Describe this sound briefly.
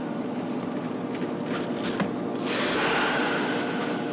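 Subway train standing at the platform with a steady motor hum.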